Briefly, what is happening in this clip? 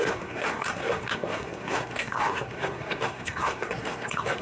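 Close-miked eating of chicken korma and rice by hand: wet chewing and lip-smacking.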